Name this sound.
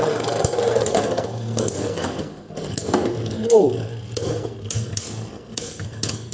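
spinning top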